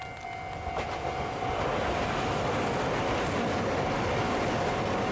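Kintetsu electric train passing over a level crossing, its wheel and running noise building about one and a half seconds in and staying loud, with the clickety-clack of wheels over rail joints. Under it the crossing's warning bell rings a steady tone.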